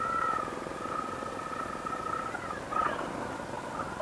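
Motorcycle engine running at low speed in slow riding, heard faintly as a fine, even pulsing, with a steady high whine over it.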